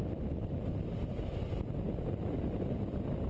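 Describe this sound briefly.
Motorcycle cruising at steady road speed, heard from a camera mounted on the bike: a constant low rumble of engine and wind rush with no gear changes or breaks.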